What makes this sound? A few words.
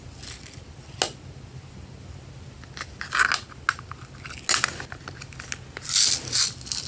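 plastic beads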